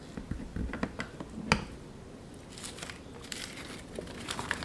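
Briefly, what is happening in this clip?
Sheets of crisp roasted nori crinkling and crackling as they are handled and wrapped around spoonfuls of sushi bake, with a few sharp clicks of a metal spoon against the metal baking pan.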